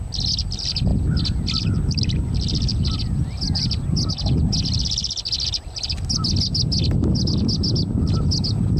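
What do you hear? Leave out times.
Tree swallows chirping and twittering in a rapid, continuous stream of short high calls, made by several birds competing for a nest box.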